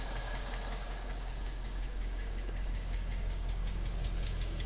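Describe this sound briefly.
A 2012 Ford Mustang's 5.0 V8 running steadily at idle with a rapid, regular ticking knock.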